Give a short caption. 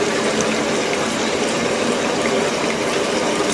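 Water churning in an ultrasonic cleaning tank run with a degassed-microbubble liquid circulation system, with a steady hum underneath.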